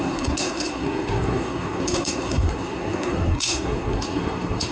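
A person eating a curry meal with his hands: wet, squishy chewing with a few sharp mouth clicks, the loudest about three and a half seconds in, over a steady background hum.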